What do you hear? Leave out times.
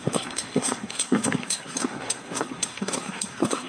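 Footsteps of a person walking on a gritty, gravel-strewn road.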